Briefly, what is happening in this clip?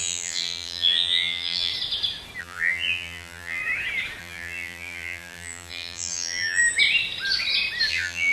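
Several small birds chirping and calling in the trees: a busy, overlapping chorus of short, quick chirps and whistled notes, with brief lulls.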